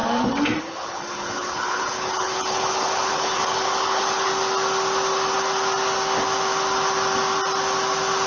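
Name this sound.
router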